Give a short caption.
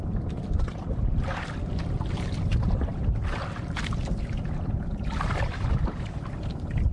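Wind buffeting the microphone aboard a small outrigger fishing boat at sea: an uneven, heavy low rumble.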